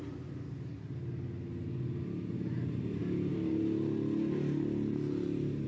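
An engine running, a steady low hum that grows louder to a peak about halfway through and then eases off, like a motor vehicle going by.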